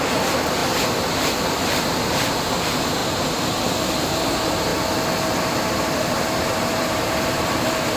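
Steady drone of the electric motors driving the drums of a cotton-seed acid-treatment machine, over the hiss of running water; a steady whine comes in about three and a half seconds in.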